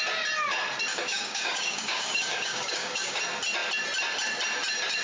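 Metal cooking pots being struck over and over in a cacerolazo, the pot-banging protest: fast, irregular metallic clanging with a ringing tone after the blows.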